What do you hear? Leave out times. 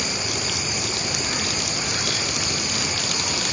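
Water trickling steadily into a concrete pond under a constant high-pitched insect drone, with a few faint clicks.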